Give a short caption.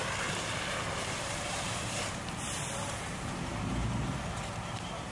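Steady rushing noise of a working structure fire: fire engines running with hose streams spraying water onto the burning house.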